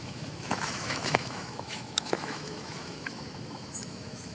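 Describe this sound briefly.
Near-quiet outdoor background hiss, broken by a few faint clicks and scuffs.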